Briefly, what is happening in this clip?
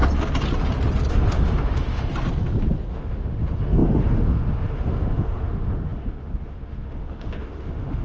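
Chairlift machinery running with a steady low hum as the chair is boarded and carried out of the terminal.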